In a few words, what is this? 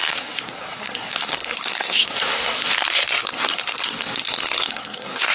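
microphone noise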